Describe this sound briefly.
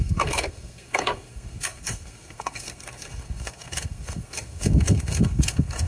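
Scattered metallic clicks and clinks of a 14 mm socket wrench being worked on a motorcycle's rear shock mounting nut, with low handling rumble in between.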